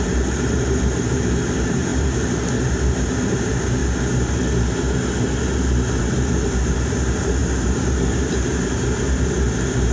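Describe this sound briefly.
Dash 8-Q400's Pratt & Whitney Canada PW150A turboprop engine and propeller running steadily, heard from inside the cabin right beside the engine: a low, even drone with a steady high whine on top.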